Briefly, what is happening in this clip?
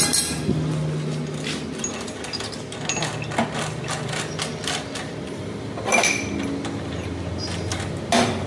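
Metal hand tools and steel ball-joint parts being handled and struck.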